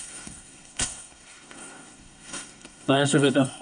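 Sharp blade strikes chopping through grass and brush to clear the ground, one about a second in and a fainter one past the middle. A short burst of a man's voice comes near the end.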